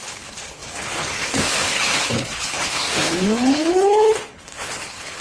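A mailer package being torn open and its packaging rustled and crinkled, stopping about four and a half seconds in. A short rising vocal 'ooh' sounds over it a little past three seconds.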